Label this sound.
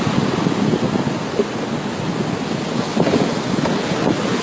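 ocean waves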